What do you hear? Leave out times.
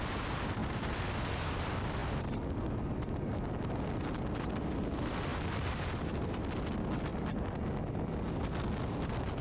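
Heavy wind buffeting on a motorcycle rider's camera microphone at highway speed.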